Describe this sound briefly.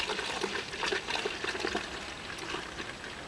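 Soapy water poured from a plastic measuring jug into a narrow-necked plastic spray bottle.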